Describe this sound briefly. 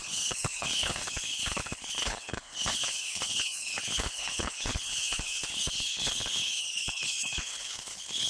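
Ground firework fountains going off continuously: many overlapping short falling whistles over dense crackling and popping.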